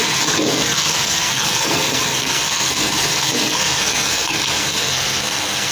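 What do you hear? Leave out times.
Chopped onion frying in hot oil in a kadhai, sizzling steadily while a steel spoon stirs and scrapes it around the pan.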